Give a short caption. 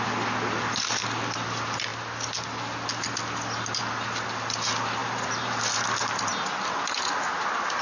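Blue jay pecking at seed and peanuts on a wooden feeder platform: a string of sharp, irregular taps and cracks.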